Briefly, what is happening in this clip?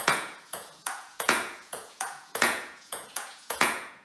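Table tennis ball in a continuous practice rally against a thin MDF rebound backboard: a steady run of sharp clicks as the ball strikes the bat, the table and the board.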